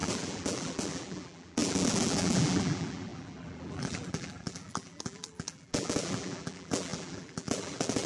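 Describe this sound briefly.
Fireworks going off in rapid succession, many sharp cracks and pops crowding one another.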